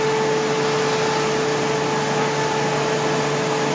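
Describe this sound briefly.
KÜNDIG Botop top-and-bottom panel sanding machine running as glued wood panels pass through it: a loud, even hiss with a steady two-tone hum.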